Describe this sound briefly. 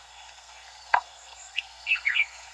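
Many wild birds chirping and calling, short and sliding calls overlapping all through, over a steady outdoor hiss.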